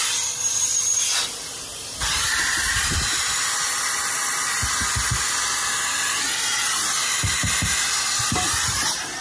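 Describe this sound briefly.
Henry cylinder vacuum cleaner running as its hose nozzle works over a car's interior, a steady suction hiss broken by short knocks and rubs of the nozzle.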